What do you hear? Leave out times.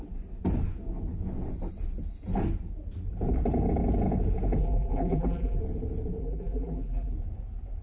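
Passenger train coach rolling along the track, heard from inside the car.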